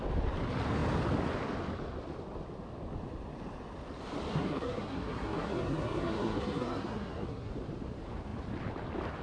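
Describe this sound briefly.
Ocean surf breaking and washing up a sandy beach.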